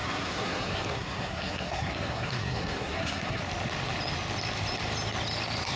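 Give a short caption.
Footsteps of marathon runners, many running shoes slapping the road in a quick uneven patter, with voices in the background.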